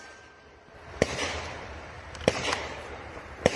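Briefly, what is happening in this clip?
9mm handgun shots.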